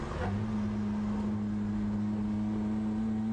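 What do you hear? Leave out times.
BMW E30 320i race car's straight-six engine, heard from inside the cabin, running hard under throttle.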